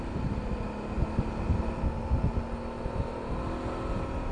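Suzuki V-Strom's V-twin engine running at a steady road speed, its pitch holding even, under gusty wind buffeting on the microphone.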